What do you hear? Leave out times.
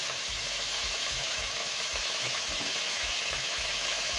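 Deli shaved bacon sizzling as it fries in hot oil in a metal pot.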